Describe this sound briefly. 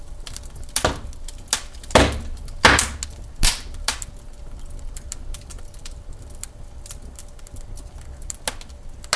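Douglas fir logs burning in a fireplace, crackling with sharp, irregular pops over a low hiss of flame.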